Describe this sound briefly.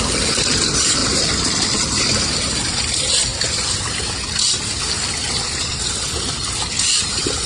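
Storm drain with water trickling steadily into it, broken by a few short scrapes of a small hand rake.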